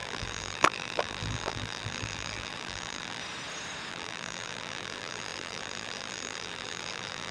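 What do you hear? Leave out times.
Night rainforest ambience: steady trilling of insects with a regularly pulsing high chirp, over the steady rush of a river.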